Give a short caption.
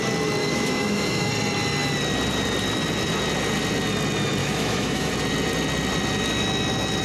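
Electric deep-sea fishing reel's motor whining as it winds in line.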